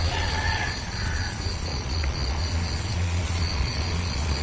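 An insect chirping in a fast, even pulse of one high note, with a short break about three seconds in, over a faint low hum.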